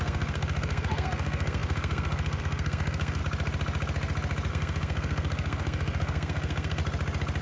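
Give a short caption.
Small engine driving a water pump to drain a pond, running steadily at a fast, even beat.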